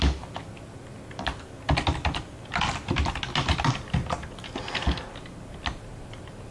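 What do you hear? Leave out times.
Typing on a computer keyboard.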